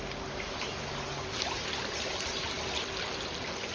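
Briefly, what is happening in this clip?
Shallow stream water trickling.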